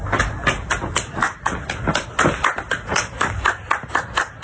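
A person clapping hands in a steady rhythm, about four claps a second.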